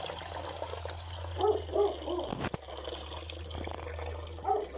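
Water pouring in a thin stream into a plastic bowl, a steady splashing trickle. Short voice-like sounds come about 2 s in and again near the end, and a sharp knock sounds just before 3 s.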